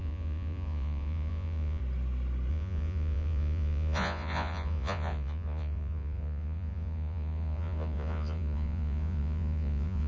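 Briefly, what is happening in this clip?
JCB 8080 tracked excavator's diesel engine running steadily while the hydraulics move the boom, arm and bucket, the engine note shifting as they work. Scattered sharp metallic clanks come through over it.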